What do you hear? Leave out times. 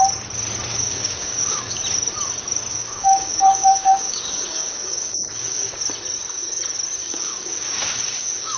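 Steady, high-pitched chorus of insects, pulsing finely, with a few soft bird calls.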